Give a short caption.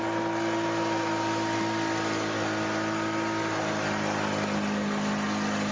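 The engine of a motorised pipe-raft fishing boat (竹筏) runs steadily under way.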